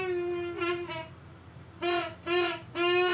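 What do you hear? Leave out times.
A plastic duck call blown in a string of seven blasts, short toots and a few longer held ones, each on one steady reedy pitch.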